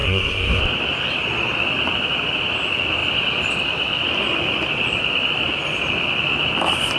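Steady high-pitched insect chorus, a continuous cricket-like chirring.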